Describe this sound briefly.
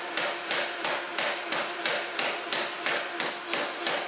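3B Nazel self-contained air forging hammer pounding a hot stainless steel billet.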